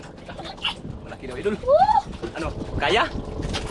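Voices in short exclamations, with one rising call about two seconds in, over a low rumbling background noise.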